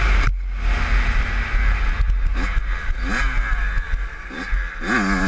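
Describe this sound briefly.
Kawasaki KX85 two-stroke motocross bike engine revving hard and shifting through the gears, pitch climbing and falling again and again, with short drops where the throttle closes. A steady low wind rumble on the helmet microphone runs underneath.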